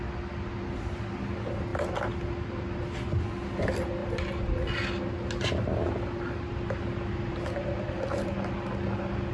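Light plastic clicks and knocks from a three-tier ball-track cat toy being nosed and handled, with two sharper knocks about two seconds in and a scatter of smaller clicks after, over a steady low hum.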